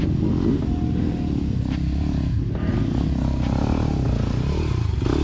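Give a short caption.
Dirt bike engines running on a trail climb.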